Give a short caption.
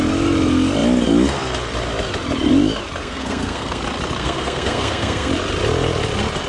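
Enduro motorcycle engine being ridden off-road, its revs rising and falling constantly with the throttle, with short drops off the throttle scattered through.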